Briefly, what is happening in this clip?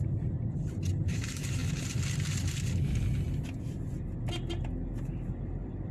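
Low, steady rumble of a moving road vehicle heard from on board.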